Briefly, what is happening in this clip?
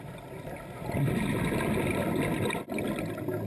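Scuba diver breathing through a regulator underwater.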